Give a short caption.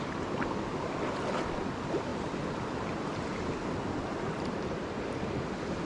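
Shallow stream riffle running steadily over rocks, close by.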